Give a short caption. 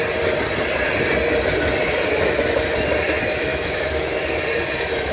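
Freight cars of a Canadian Pacific mixed manifest train, covered hoppers and tank cars, rolling steadily past: continuous wheel-on-rail noise with a steady tone through it.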